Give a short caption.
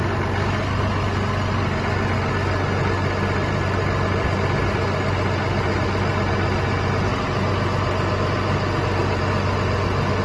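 Case IH Puma 165 tractor's six-cylinder diesel idling steadily just after being started.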